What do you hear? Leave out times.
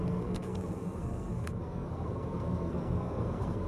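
Steady road rumble and engine noise of a moving car, heard from inside the car.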